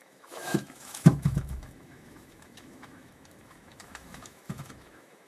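Scattered handling knocks and clicks, the loudest a knock about a second in, as the aluminium motorcycle rear hub is put down and turned over by hand on a workbench.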